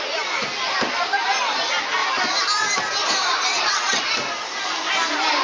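Many young children chattering at once in a large hall: a dense, steady babble of overlapping voices.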